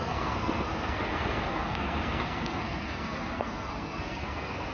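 Steady roar of a Lufthansa Boeing 747's jet engines as the airliner taxis, blended with the constant rumble of road traffic.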